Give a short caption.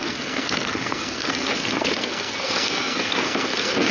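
Mountain bike ridden fast down a dirt trail: a steady rush of tyre and wind noise with crackling clatter from the bike over rough ground.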